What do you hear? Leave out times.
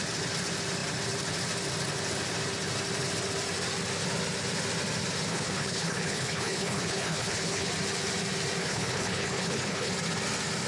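Claas Lexion 760 combine harvester running under load while cutting and threshing a pea crop.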